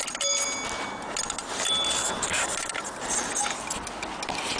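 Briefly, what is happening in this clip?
Brass French cage alarm clock movement: scattered clicks and knocks as it is handled.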